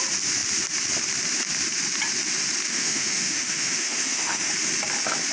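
Papaya flowers and salted fish frying in oil in a wok: a steady, even sizzling hiss.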